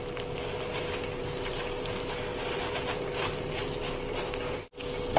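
Tempe frying in hot oil in a wok: a steady sizzle with scattered small crackles as pieces are dropped in.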